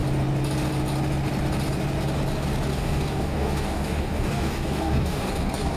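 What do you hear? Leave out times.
The interior of a Dennis Dart bus on the move: its Cummins diesel engine and Allison automatic gearbox run beneath a steady blanket of road and body noise.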